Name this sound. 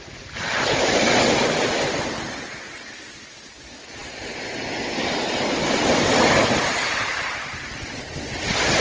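sea waves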